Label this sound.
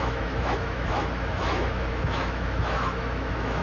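paintbrush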